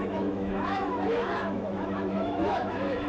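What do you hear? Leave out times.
Several people talking at once, their voices overlapping, over a steady low hum.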